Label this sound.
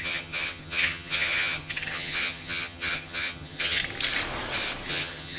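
spray can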